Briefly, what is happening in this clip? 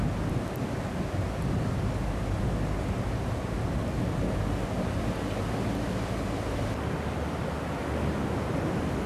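Muddy floodwater rushing across a street while cars drive through it, their tyres pushing and splashing the water.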